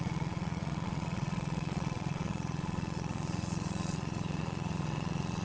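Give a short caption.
Motorcycle engine running steadily under way, heard from on board, with a faint steady high whine above the engine note.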